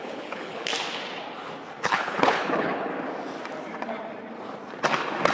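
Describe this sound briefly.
Ice hockey pucks shot one after another with a stick at a goalie.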